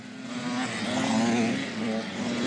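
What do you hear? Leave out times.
Engines of several small-wheel youth motocross bikes revving as they ride through a dirt corner.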